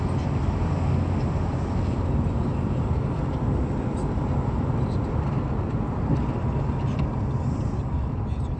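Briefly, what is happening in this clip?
Steady road and engine rumble of a moving car, heard from inside the cabin.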